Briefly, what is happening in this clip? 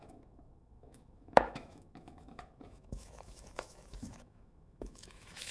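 Wooden spoon stirring dry flour in a mixing bowl.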